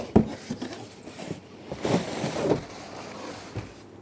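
Cardboard parcel being unpacked by hand: a few light knocks and scrapes, then a rustle of packaging about two seconds in as a gift box is lifted out.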